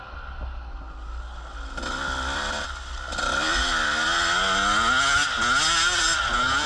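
Motocross bike engine revving, its pitch rising and falling repeatedly with the throttle, strongest over the second half.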